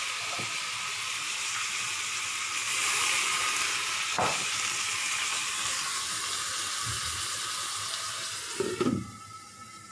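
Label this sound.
frying food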